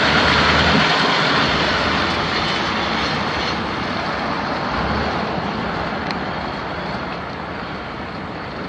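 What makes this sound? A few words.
truck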